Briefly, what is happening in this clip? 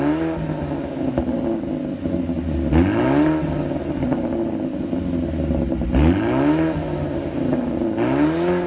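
BMW 428i's turbocharged N20 four-cylinder engine revved repeatedly while parked, each blip rising and falling in pitch, with a steady idle in between. First it runs through the stock exhaust.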